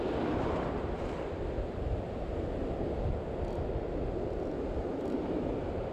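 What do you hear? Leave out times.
Ocean surf breaking and washing in the shallows, with wind blowing across the microphone: a steady rushing noise.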